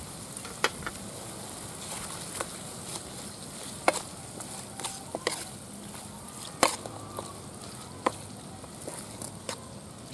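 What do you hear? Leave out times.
Curry sizzling in a wok over a wood fire, with occasional single clacks of a wooden spatula against the pan as it is stirred.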